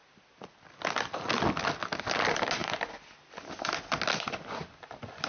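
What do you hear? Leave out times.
Thick plastic snack bag crinkling in the hands, in scattered bursts as it is turned over.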